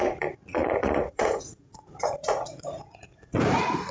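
Spatula knocking and scraping against a nonstick frying pan while a paratha is worked in it, a run of short separate clatters, then a soft steady hiss from about three and a half seconds in.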